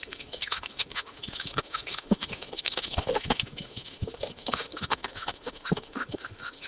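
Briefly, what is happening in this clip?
Close-miked wet eating sounds of fish curry and biryani: chewing and lip smacking in a dense stream of small clicks and squelches, with rice and curry squished by hand.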